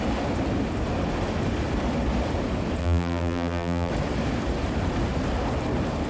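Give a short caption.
Heavy rain falling together with the steady rumble and clatter of a Union Pacific freight train's autorack cars rolling past on the rails. A few brief, faint high-pitched squeals come through.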